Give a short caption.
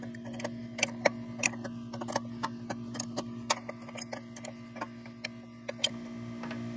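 Adjustable wrench clicking and knocking on a brass fitting on the underside of the pressure washer pump as the fitting is worked loose.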